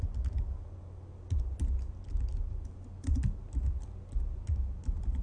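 Computer keyboard being typed on in short bursts of keystrokes, with brief pauses between the bursts.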